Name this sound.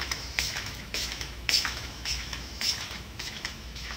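footsteps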